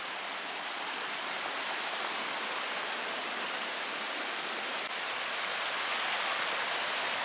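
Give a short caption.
Rushing water of a small rocky forest creek tumbling over cascades.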